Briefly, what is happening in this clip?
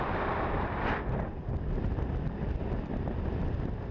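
Strong wind buffeting the camera microphone on a downhill longboard run at speed, over the steady roll of urethane wheels on asphalt.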